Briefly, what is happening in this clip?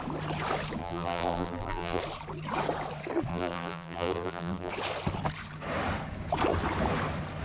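Kayak paddle strokes: the blades dip and pull through shallow water with repeated splashes and drips, close to the microphone.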